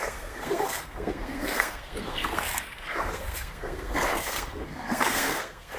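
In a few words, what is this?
waves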